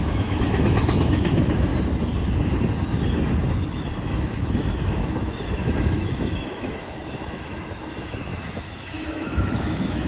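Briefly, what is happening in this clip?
Florida East Coast freight cars rolling past.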